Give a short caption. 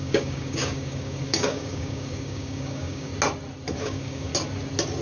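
Metal spoon clinking and scraping against a frying pan as cooked squid in sauce is stirred.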